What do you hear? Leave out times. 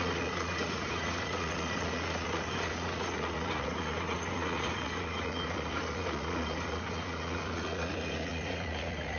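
Truck-mounted borewell drilling rig running steadily as it drills: a constant heavy machine drone with a thin steady whine above it, as muddy water and cuttings are blown out of the hole around the drill pipe.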